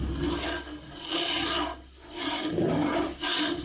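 A rasping, scraping noise that swells and fades about four times over a low steady hum.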